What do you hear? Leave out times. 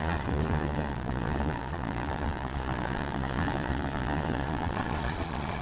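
Freight train of covered goods wagons running past close by, a loud steady rumble with wheels clattering over the rail joints.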